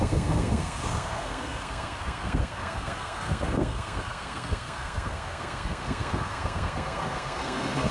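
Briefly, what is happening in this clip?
Motorcycle riding in traffic: its engine running under a low, uneven rumble of wind buffeting the microphone.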